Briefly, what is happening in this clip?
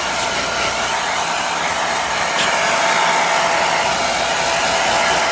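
Pet grooming blower running steadily on its low, cool-air setting.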